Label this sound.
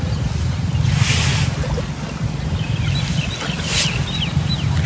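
water splashing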